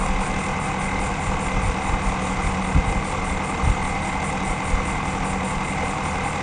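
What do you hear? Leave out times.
A steady background drone with a constant high tone running through it, and a few soft knocks as rope is pulled tight around a bundle of wooden poles for a tripod lashing.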